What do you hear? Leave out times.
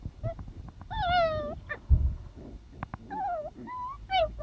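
Sealyham Terrier puppies yelping and whining as they play-fight: about five short high-pitched cries.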